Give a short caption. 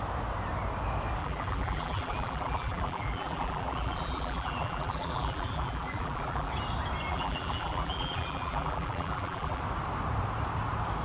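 Birds singing in open countryside, short scattered phrases over a steady outdoor background hiss and low rumble.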